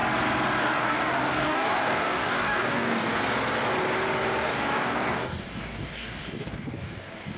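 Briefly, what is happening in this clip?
Heavy diesel truck engines working off-road: a Mercedes-Benz army truck's diesel runs loud and steady as it climbs.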